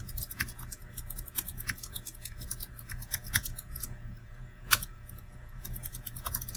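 Typing on a computer keyboard: an irregular run of light key clicks, with one louder keystroke about four and a half seconds in.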